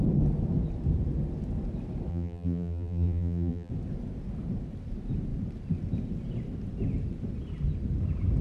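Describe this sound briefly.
Thunder rumbling.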